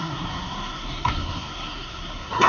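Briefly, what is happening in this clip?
Racquetball rally.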